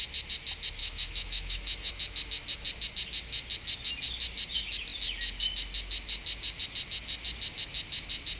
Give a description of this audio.
Par une chaude journée d'été les cigales locales sont en pleine activité au pied du Molard de Vions .